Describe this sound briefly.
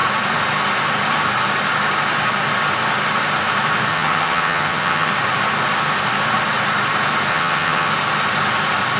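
High-speed rotary tool with a small grinding stone, running steadily with a high, even whine, together with the Myford ML7 lathe turning a Pratt Burnerd three-jaw chuck. This is tool-post grinding of the worn chuck's jaws to take out their bell-mouth wear.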